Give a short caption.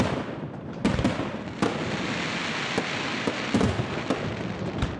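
Aerial fireworks shells bursting one after another, more than a dozen sharp bangs at uneven intervals, some in quick pairs.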